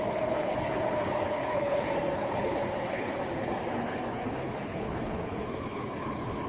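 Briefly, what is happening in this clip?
Singapore MRT train running, heard inside the carriage.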